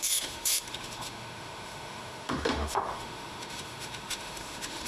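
Hand tools and metal parts being handled in an engine bay. There are a couple of short scraping rustles near the start, then a cluster of light metallic clicks and knocks about two and a half seconds in, and then a run of faint ticks as work starts on the 10 mm bolt of the alternator wiring bracket.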